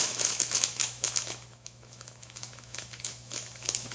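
Plastic bag of cake mix crinkling as it is lifted and handled, dense crackling during the first second and a half, then quieter scattered crackles.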